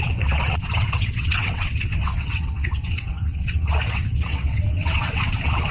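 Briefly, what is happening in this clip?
Water splashing and sloshing in a plastic basin as a baby monkey is washed by hand, in irregular splashes and trickles.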